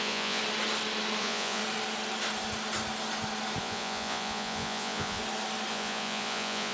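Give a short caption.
Fans and pump of a water-cooled desktop computer running with a steady hum and a strong low drone, with occasional small clicks and a few low knocks later on.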